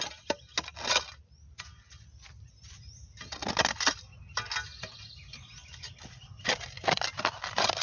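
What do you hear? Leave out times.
Small Tramontina hand shovel chopping and scraping into dry, grassy soil to dig out a metal-detector target.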